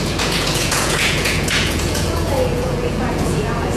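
Classroom room noise with faint murmured voices and a steady low hum. There are a few short taps and rustles, the clearest about a second in and again half a second later.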